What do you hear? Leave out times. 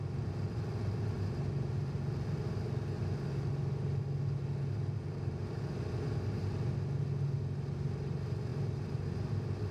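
Cessna 210's six-cylinder piston engine and propeller droning steadily, heard from inside the cockpit on a landing approach.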